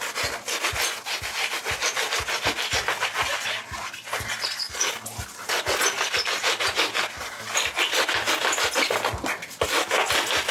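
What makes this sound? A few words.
saw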